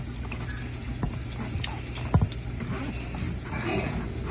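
Vegetable oil poured from a bottle into an empty metal pot, a soft trickle toward the end, with scattered light clicks and a small knock about halfway through.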